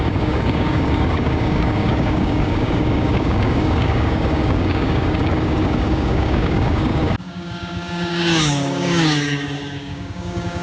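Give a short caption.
Wind buffeting the microphone over a motorcycle engine held at a steady high speed.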